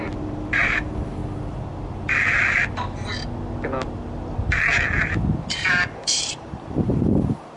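Necrophonic ghost-box app playing through a phone's small speaker: irregular short bursts of hiss, each about half a second, some carrying clipped voice-like fragments, over a faint steady hum. A short low rumble comes about six and a half seconds in.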